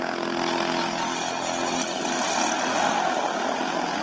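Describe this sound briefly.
A light aircraft's piston engine and propeller running.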